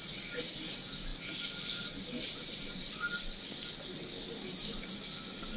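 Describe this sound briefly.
Steady rain falling on a wet paved patio: an even hiss, flecked with many small drop strikes.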